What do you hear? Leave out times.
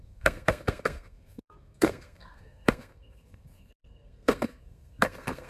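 Fidget toys being handled and played with.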